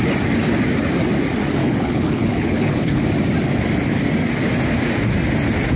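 Wind buffeting the microphone, a steady, uneven low rumble, with a brief louder bump near the end.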